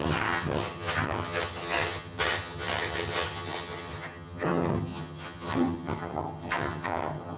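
Handling noises from hand wiring work: a run of rustles and light clicks, with a sharp knock about four and a half seconds in and another about six and a half seconds in, then quieter.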